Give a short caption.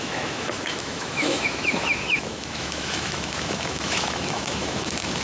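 A small fire of damp kindling crackling, with scattered sharp pops and snaps of wood.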